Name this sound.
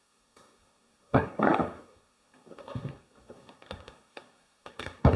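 knocks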